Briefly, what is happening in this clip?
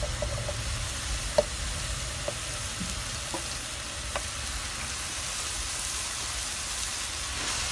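Tempered spices sizzling in oil in a large wok-style pan (thachchi) as cooked rice goes in: a steady hiss with scattered small clicks.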